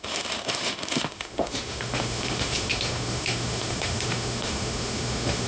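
Plastic bags crinkling and small parts clicking and tapping on a workbench as they are moved aside, with a faint steady high whine behind.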